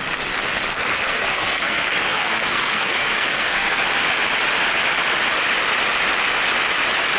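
Applause from a crowd: a few scattered claps at the start build within about a second into dense, steady clapping.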